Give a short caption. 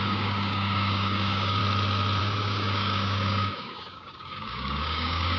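Sonalika farm tractor's diesel engine running steadily as the tractor drives its trailer across the yard.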